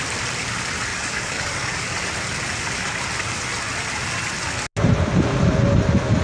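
Fountain jets splashing into a stone basin, a steady rushing hiss. About five seconds in it cuts off, and wind gusts buffet the microphone with uneven low rumbles.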